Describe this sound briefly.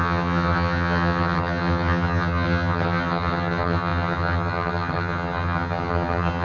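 Motor vehicle engine running with road noise: a steady low rumble that rises and falls slightly with the engine.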